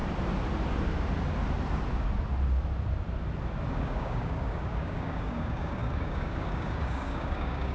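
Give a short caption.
Heavy street traffic on a wet road: bus and truck engines running close by over a steady hiss of rain and wet tyres.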